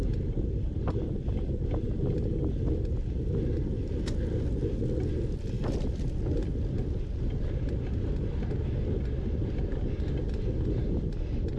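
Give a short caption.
Wind buffeting the microphone of a camera on a cyclocross bike at race speed, over the rumble of the tyres on a dirt course. Scattered small clicks and rattles run through it.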